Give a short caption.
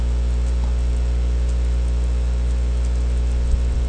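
Steady low electrical hum with hiss from the recording setup.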